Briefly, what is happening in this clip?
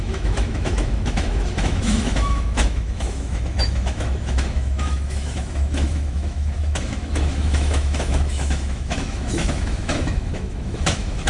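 Covered hopper cars of a freight train rolling past, wheels clacking over the rail joints in a run of irregular sharp clicks over a steady low rumble.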